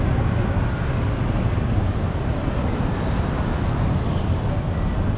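Steady rumble of road traffic, a continuous low noise with no single vehicle standing out.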